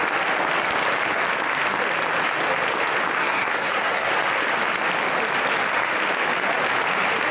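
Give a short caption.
Audience applauding steadily.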